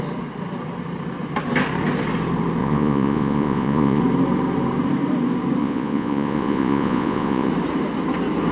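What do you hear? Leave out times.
JCB backhoe loader's diesel engine running and revving up at times as the machine works its hydraulics and moves off.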